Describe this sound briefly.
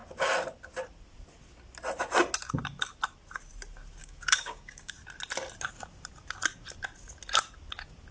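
Hard plastic Playmobil toy pieces being handled: irregular clicks, taps and knocks as parts are picked up, moved and set down on a wooden tabletop.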